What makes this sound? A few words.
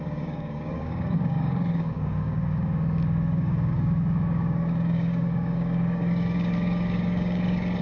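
boat engine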